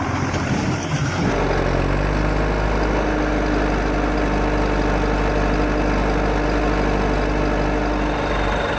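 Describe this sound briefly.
Truck engine sound, idling and revving, changing abruptly several times.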